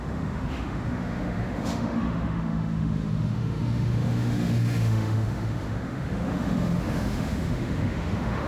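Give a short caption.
Steady highway traffic, with cars, trucks and buses passing and their engines and tyres making a constant rushing noise.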